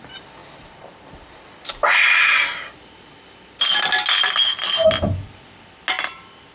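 Empty glass beer bottles clinking and ringing against each other as a bottle is put down on a pile of empties, a cluster of clinks followed by one last clink. Before it, a loud, short rush of noise lasting under a second.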